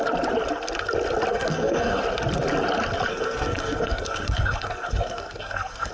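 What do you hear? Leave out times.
Water gurgling and moving around a camera held underwater: a continuous muffled wash with small irregular knocks and crackles.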